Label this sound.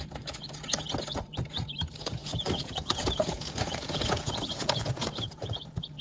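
chicks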